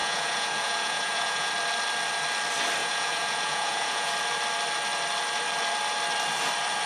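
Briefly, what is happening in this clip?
Colchester Bantam metal lathe running under power while screw-cutting a thread, its gearing whining steadily.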